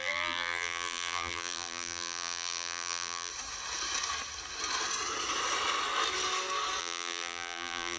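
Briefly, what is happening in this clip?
Film soundtrack heard through laptop speakers: steady heavy rain with a Tyrannosaurus rex growling and roaring.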